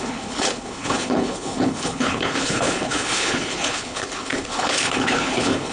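Cardboard and packaging rustling, scraping and knocking as hands rummage inside a cardboard shipping box, in irregular bursts, loudest about four and a half seconds in.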